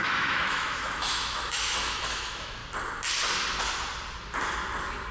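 A table tennis ball clicks sharply off the paddles and table near the start as a rally ends, then taps lightly a few times while play pauses.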